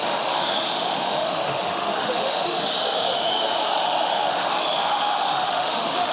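Large football stadium crowd: a steady, dense din of many voices.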